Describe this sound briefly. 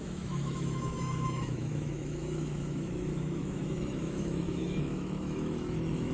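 City street traffic: cars and motorbikes running steadily on a busy road, a continuous low engine hum.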